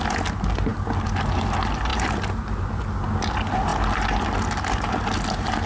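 Rubber-gloved hands squeezing and kneading mushy, wet soap paste in a bowl of soapy water, making a dense, irregular run of wet squelches and crackles.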